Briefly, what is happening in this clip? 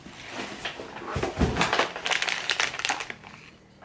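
Plastic floss-pick packets crinkling and rustling as they are handled and lifted out of a cardboard box.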